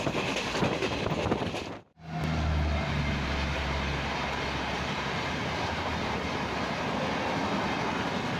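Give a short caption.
Shatabdi Express passenger coaches passing at speed: a steady rushing of wheels on rail with clickety-clack over the joints.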